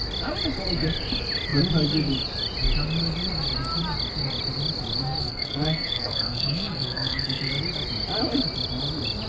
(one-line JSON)
{"title": "Chemin des Tigneux, Chindrieux, France - grillons et chevaux", "date": "2022-04-17 16:20:00", "description": "Près d'une prairie les grillons s'en donne à coeur joie, rencontre de propriétaires de chevaux .", "latitude": "45.82", "longitude": "5.85", "altitude": "327", "timezone": "Europe/Paris"}